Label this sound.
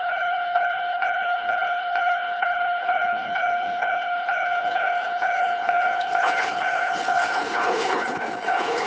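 crossing bell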